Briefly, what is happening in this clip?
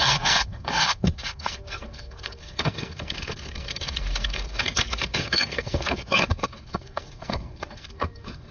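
Laser-cut wooden wing parts being worked by hand.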